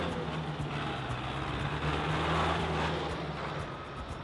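Diesel engine of a large farm tractor driving close by, a steady low drone that grows a little louder and then fades after about three seconds as it moves away.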